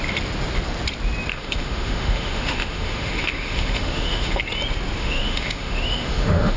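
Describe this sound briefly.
Songbirds chirping in short repeated phrases over a steady low rumble.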